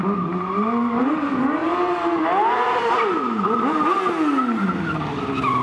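Stunt motorcycle's engine revving up and down repeatedly during stunt riding; a little past four and a half seconds in, the revs drop and hold at a steady note.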